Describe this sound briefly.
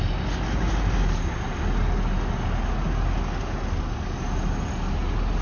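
Heavy diesel earthmoving machinery running steadily with a low engine rumble and a steady hum.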